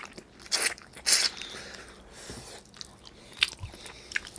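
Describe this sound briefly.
Close-miked, wet chewing and lip-smacking of a person eating braised chicken adobo and rice by hand, with many quick irregular mouth clicks.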